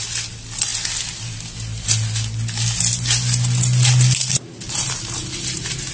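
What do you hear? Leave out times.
Foam-bead slime (floam) being kneaded and squeezed by hand: a dense, crunchy crackling of the little polystyrene beads.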